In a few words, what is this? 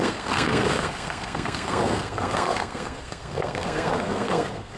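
knocking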